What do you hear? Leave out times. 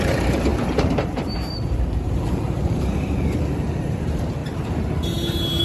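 Commuter motorcycle engine running under way, with road and wind noise and the surrounding city traffic.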